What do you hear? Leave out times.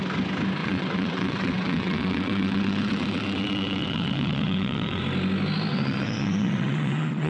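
Vehicle engine running and revving, its pitch stepping upward.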